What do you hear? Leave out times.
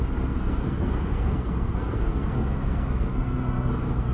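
Motorcycle engine running at road speed, with heavy wind noise on the microphone.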